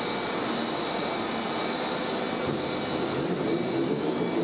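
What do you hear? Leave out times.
Schiess vertical borer (vertical turret lathe) running under power: a loud, steady mechanical hum and whine from its drives.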